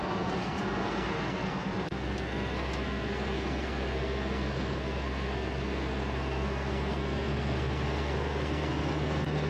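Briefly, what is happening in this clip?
Engine and road noise heard from inside a moving vehicle's cabin: a steady low drone.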